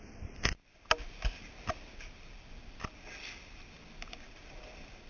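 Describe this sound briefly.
Several irregular sharp clicks and knocks from handled rope gear, over a steady background hiss.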